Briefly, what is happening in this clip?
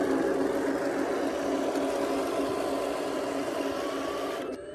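Remote-control model tank's electric drive motors and gearboxes whirring steadily as it drives on its tracks.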